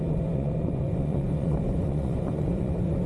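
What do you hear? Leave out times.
Yamaha XMAX 300 scooter's single-cylinder engine running at riding speed over a steady rush of road and wind noise.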